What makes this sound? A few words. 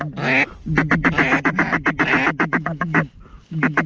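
duck call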